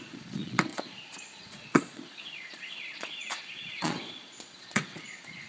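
Basketball bouncing on an asphalt driveway: a series of sharp thuds spaced roughly a second apart.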